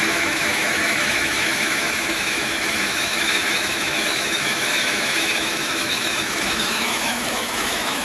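Spark-fountain firework strapped to the top of a camera drone, hissing steadily as it sprays sparks, over the whir of the drone's propellers; the drone lifts off with it near the end.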